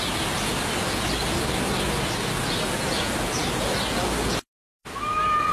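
Steady outdoor hiss with faint bird chirps, broken by a brief dead-silent gap about three-quarters of the way through. Just after the gap, a peacock begins a long, slightly falling call.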